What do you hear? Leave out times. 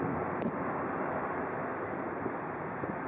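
Three SNCF electric locomotives, two BB 22200s and a BB 7200, running coupled together with no train behind them, heard as a steady rumble of motors and wheels on the rails.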